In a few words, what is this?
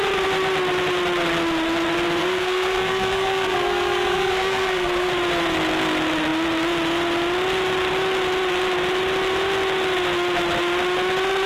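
drone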